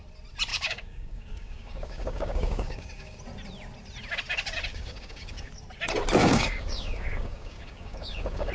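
Woodland ambience of bird calls and chirps over a low rumble, broken by short noisy bursts; the loudest burst comes about six and a half seconds in.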